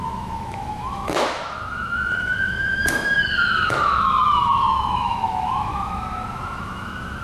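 Emergency vehicle siren in slow wail mode, its pitch sliding down and back up about every four to five seconds, with a few sharp clicks, the loudest about a second in.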